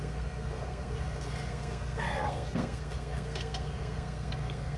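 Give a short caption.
Hand tools clicking against metal under the hood.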